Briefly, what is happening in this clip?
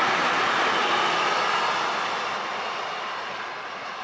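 Intermodal freight train, double-headed by two E189 (Siemens ES64F4) electric locomotives, passing close by: a steady loud rush of wheels and wagons with clickety-clack and a wavering high squeal from the wheels.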